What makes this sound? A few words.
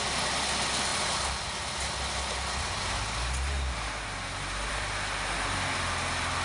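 dump truck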